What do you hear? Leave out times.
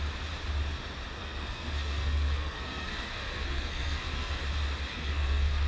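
Sea surf breaking and washing up a sandy beach in a steady hiss of waves, with a low rumble underneath that swells and fades.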